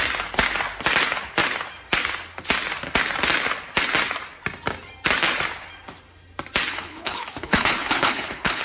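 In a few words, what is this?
firework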